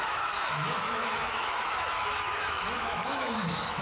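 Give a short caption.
Football crowd in the bleachers cheering and yelling during a play, with a nearby man's voice shouting among them.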